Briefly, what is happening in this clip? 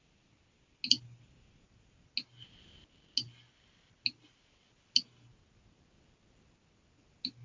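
Computer mouse clicking: about ten sharp, separate clicks spread irregularly over near silence, several of them in quick pairs.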